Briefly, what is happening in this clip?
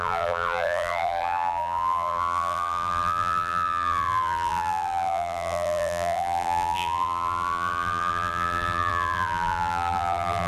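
Emergency sirens of a Volvo fire engine, a police car and an ambulance sounding together.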